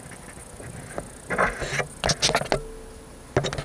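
Handling noises: a cluster of sharp knocks and clicks about two seconds in, then a few lighter clicks near the end, with a short faint hum between.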